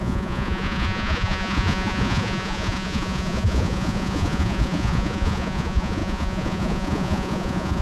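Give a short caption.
Ocean surf breaking and washing up over a pebble beach, with wind buffeting the microphone.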